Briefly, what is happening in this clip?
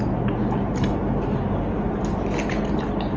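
Close-up chewing and mouth sounds of a person eating a soft, chewy matcha mochi: small scattered wet clicks over a steady low hum.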